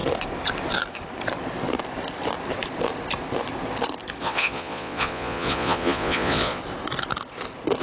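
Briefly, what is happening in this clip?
Close-up eating sounds.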